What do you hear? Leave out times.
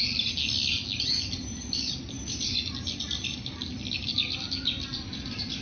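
Insects chirping in a dense, rapidly pulsing chorus, with bird chirps mixed in, over a faint low rumble.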